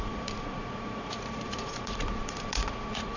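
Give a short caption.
Rigid plastic card top-loaders clicking and clacking against one another as a stack of trading cards is handled and sorted.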